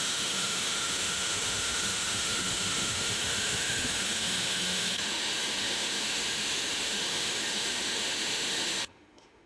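Large concrete floor saw cutting through a wet reinforced concrete slab with its water-cooled circular blade: a loud, steady grinding whine with strong hiss that cuts off suddenly about eight and a half seconds in.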